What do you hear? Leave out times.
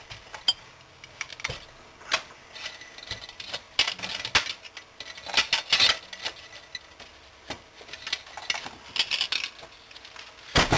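Irregular clinks, clicks and rattles of hand tools and small metal parts being handled during disassembly.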